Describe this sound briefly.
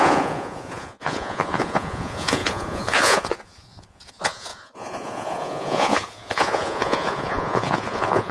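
Skateboard wheels rolling on pavement, broken by about six sharp clacks of the board popping and landing.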